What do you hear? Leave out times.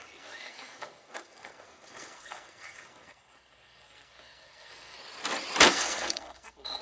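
Electric RC cars racing across a dirt field at a distance, their running faint.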